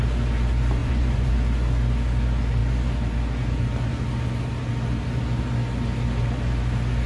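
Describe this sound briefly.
Steady low machine hum with a constant noise over it, unchanging throughout.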